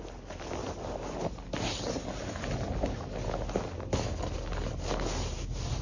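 Rustling and brushing of a jacket's fabric as it is swung on and pulled into place close to the microphone, with small scrapes and knocks from the handling.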